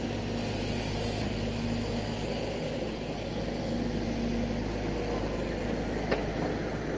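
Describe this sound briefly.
Crawler excavator's diesel engine and hydraulic pump running steadily under load as the machine digs and pulls at the ground, with a few short knocks along the way.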